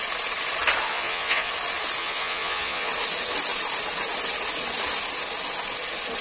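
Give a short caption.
Tomato and pepper paste sauce with melting butter sizzling steadily in a pot while a wooden spoon stirs it, with a few light clicks of the spoon against the pot.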